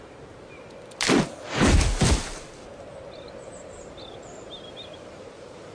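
Three quick whooshes in close succession about a second in, followed by a few faint bird chirps.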